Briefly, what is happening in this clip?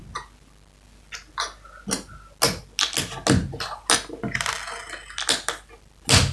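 Plastic Lego pieces clicking and rattling as they are picked out of loose piles and set down on a wooden table, in scattered sharp clicks with short rattly handfuls between.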